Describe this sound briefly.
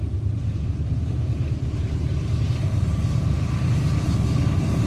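Norfolk Southern coal train's lead diesel locomotives approaching along the track. Their low engine drone and the rail noise grow steadily louder as they come close and draw alongside.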